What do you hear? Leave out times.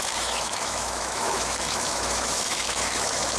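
Thick gochujang chili sauce simmering in a nonstick frying pan on a portable gas burner: a steady sizzling hiss with many small bubbles popping, stirred now and then with a silicone spatula as the sauce is reduced.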